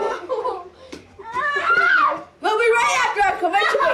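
Children's voices shouting and laughing, with a long rising-and-falling call about two seconds in, then several voices at once.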